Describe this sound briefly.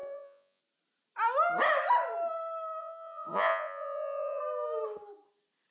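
Dachshund puppy howling over and over, each howl starting with a sharp bark and sliding down in pitch.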